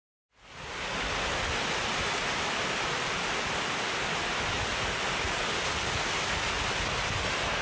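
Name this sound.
waterfall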